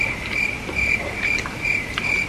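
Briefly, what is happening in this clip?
Cricket chirping.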